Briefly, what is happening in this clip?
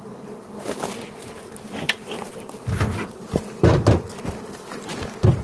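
Honeybees buzzing around an open hive, a faint steady hum, broken by several dull knocks.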